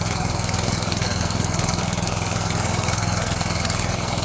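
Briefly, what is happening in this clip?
Yanmar AP4 walk-behind rice transplanter's engine running steadily while the machine plants seedlings.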